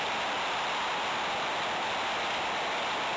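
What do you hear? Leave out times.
Cabin noise of a Calmato microlight in flight: a loud, steady drone of engine, propeller and airflow.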